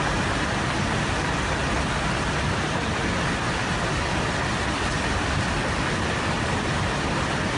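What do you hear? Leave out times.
Steady, loud din of a hall of shaking-table concentrators running, with wash water flowing over the riffled decks.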